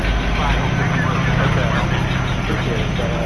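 A vehicle engine idling with a steady low hum, under faint, indistinct voices.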